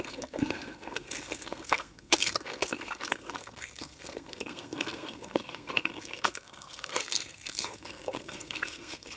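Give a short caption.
Close-miked chewing: wet, smacking mouth sounds of eating soft breakfast hash potatoes and egg.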